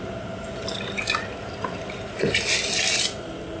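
Soaked rice poured from a bowl into a pot of water: a few faint clicks, then a brief soft splash and hiss as the rice slides in, near the end.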